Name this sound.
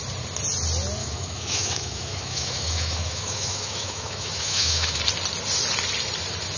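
footsteps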